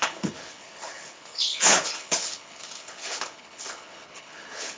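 Hide being pulled off a hanging deer carcass by hand: a series of short tearing sounds as the skin parts from the meat, the loudest and longest about two seconds in.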